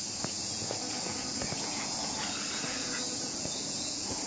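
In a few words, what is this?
insects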